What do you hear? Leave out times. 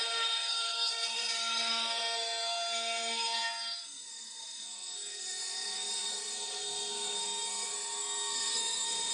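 High-speed router spindle on a CNC wood lathe whining steadily as it carves into a turning wooden log, with the noise of wood being cut.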